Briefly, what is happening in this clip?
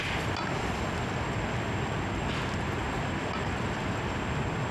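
Frog soup boiling in a wok over a wood fire, a steady bubbling hiss, with a few sharp clicks.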